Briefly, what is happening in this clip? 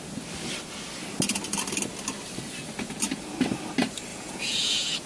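A small stainless steel cup being handled over a small burner on a steel tray: a few light metal clinks and knocks.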